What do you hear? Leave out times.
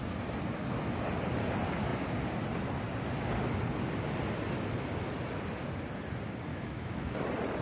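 Heavy storm surf from a cyclone-driven sea breaking and washing up a sandy beach, in a continuous noise that swells in surges as each set of waves comes in. Wind buffets the microphone.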